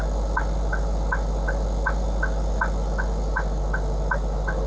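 A car's turn-signal relay ticking steadily in the cabin, a tick-tock with a louder click about every three-quarters of a second, while the car turns right. Under it a steady low hum of the engine and road.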